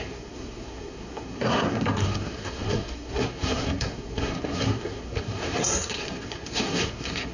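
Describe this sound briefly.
A metal hand tool clinking and scraping against a metal electrical outlet box, making irregular metallic clicks and knocks, with a few louder clanks scattered through.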